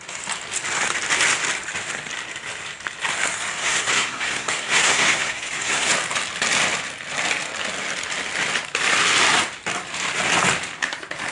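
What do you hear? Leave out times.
Plastic and foam packing wrap crinkling and rustling as it is handled and pulled away from an air rifle in a cardboard box.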